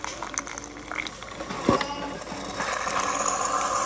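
Keurig single-serve coffee maker pouring a thin stream of coffee into a mug, the liquid noise growing louder about three seconds in. A single sharp thump just before two seconds in.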